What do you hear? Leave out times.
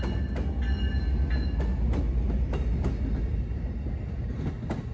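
Amtrak Downeaster passenger train passing close by: a steady low rumble with the wheels clicking over rail joints as the passenger cars go past.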